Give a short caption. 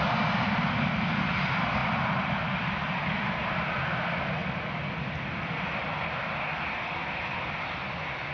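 Airbus A320-214's twin CFM56-5B turbofan engines spooling up for takeoff.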